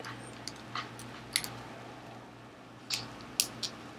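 A handful of faint, scattered clicks and taps as a small vinyl toy figure is handled and its tiny weapon is pressed into its hand.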